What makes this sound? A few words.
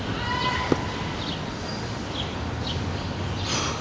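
baseball bat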